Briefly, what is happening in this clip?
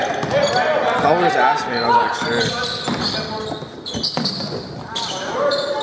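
Voices of people talking during a basketball game, with the thuds of a basketball being dribbled on a hardwood gym floor.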